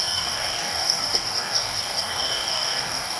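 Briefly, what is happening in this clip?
Wetland ambience: insects trilling steadily at a high pitch.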